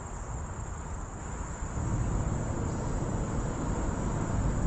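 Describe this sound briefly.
Steady high-pitched insect trilling, typical of crickets, over a low outdoor hiss.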